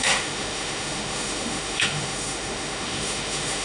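Kitchen knife cutting through boiled potatoes and striking the metal plate beneath: two sharp clicks about two seconds apart. A faint steady simmer from the pan runs underneath.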